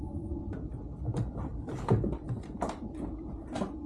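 A few short, sharp knocks and clicks scattered over a steady low hum.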